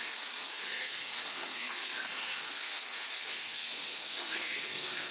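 Several radio-controlled short course trucks racing on a dirt track: a steady high-pitched whine of their motors mixed with hiss.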